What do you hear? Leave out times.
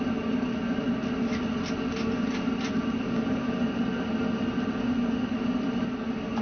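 Steady, loud drone of a restaurant wok range's gas burner and ventilation.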